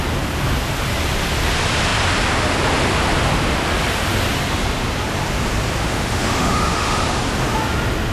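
Waterfall pouring steadily into its pool: a loud, even rush of falling water.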